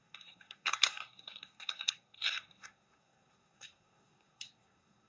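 Crunchy chewing and biting of breaded fried chicken strips, in a quick irregular run of crunches for about three seconds that thins out to a couple of faint ticks.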